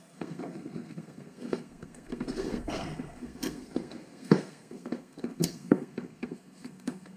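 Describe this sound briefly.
Irregular small metallic clicks and clinks of an L-shaped hand key working the bolts of a motorcycle's rear brake disc loose, with a low steady hum underneath.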